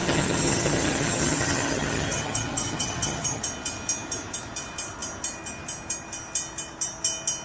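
The tail end of a Utah Railway freight train of hopper cars rolls past, and its wheel and running noise fades away over the first two seconds. After that come light, regular ticks, about three a second, over a thin faint ringing tone as the train draws away.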